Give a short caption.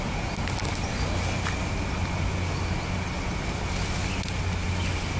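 Outdoor ambience: a steady high-pitched drone over a low hum, with a few sharp clicks.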